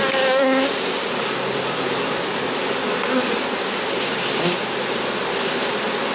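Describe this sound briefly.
Honeybees buzzing steadily around an open hive, with single bees flying close past in rising and falling pitch.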